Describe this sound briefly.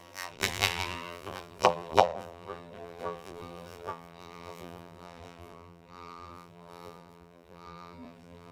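Ratchet wrench with a twist socket clicking as it works a rusted, rounded-off 13 mm exhaust hanger nut loose, with metal knocks and clanks.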